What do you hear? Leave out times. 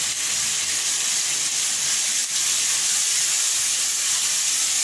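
Masala frying in oil in a pan.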